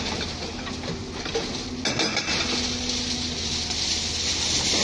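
Demolition noise: broken concrete and brick clattering and knocking in scattered hits, with a cluster of knocks about two seconds in, over a steady low rumble.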